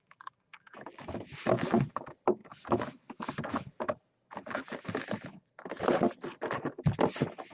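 Hands handling a clear plastic mini-helmet display cube and its cardboard box: irregular scraping, rustling and light knocks of plastic and card.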